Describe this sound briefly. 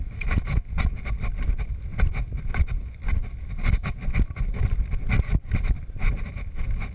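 Wind rumbling over a rider-worn camera's microphone as a horse canters across a sand arena.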